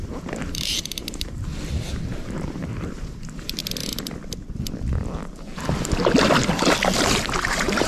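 Hooked fish thrashing and splashing at the water's surface beside the boat, loudest over the last three seconds. Earlier come light ticks and rustling from handling the fly rod and line.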